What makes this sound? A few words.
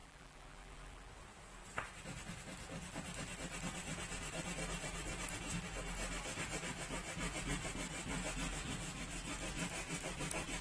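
colored pencil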